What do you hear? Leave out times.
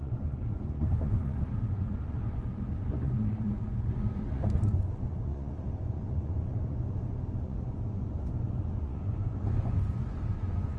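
Steady low rumble of a vehicle on the move.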